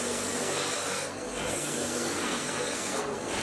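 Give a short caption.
Brake-shoe lining grinding machine running, rasping steadily as motorcycle brake shoes are fed through on its chain feed and their friction linings are ground down.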